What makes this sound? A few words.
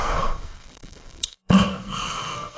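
breathing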